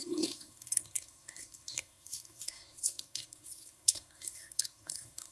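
A child chewing bubblegum close up: faint, irregular wet smacks and clicks of the mouth working the gum.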